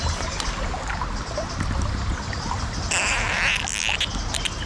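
Steady sound of river water, with a brief burst of splashing about three seconds in from a hooked trout thrashing in the landing net.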